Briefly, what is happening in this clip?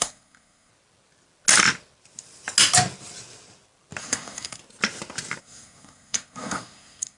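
Spring-loaded desoldering pump fired again and again to suck solder off a circuit board.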